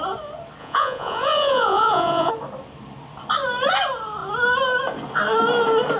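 Beagle puppies whining and whimpering for attention: about three long, high, wavering cries that fall in pitch.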